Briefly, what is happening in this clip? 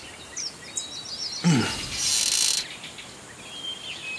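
Outdoor birdsong ambience: small birds chirping and trilling over a steady hiss.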